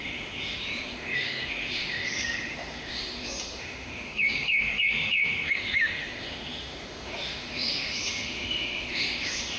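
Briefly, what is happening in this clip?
Songbirds chirping in quick bursts of high notes.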